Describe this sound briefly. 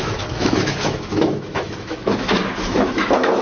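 Hands rummaging through trash inside a metal dumpster: plastic bags crinkling and rustling, and used plastic cups clattering, with frequent small knocks and bumps.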